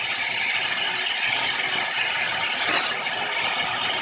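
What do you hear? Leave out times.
Oxy-fuel torch flame hissing steadily with faint irregular crackling as it heats a stuck rear brake rotor to free it from the wheel bearing hub.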